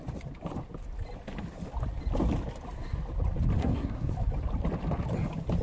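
Wind buffeting the microphone on a boat at sea: an uneven low rumble that swells and fades.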